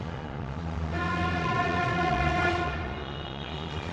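A horn sounds one steady tone for about two seconds, starting about a second in, over a low background rumble.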